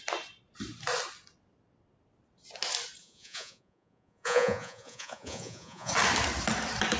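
Irregular rustling and scraping noises close to the microphone, growing longer and louder in the second half, with two sharp clicks near the end.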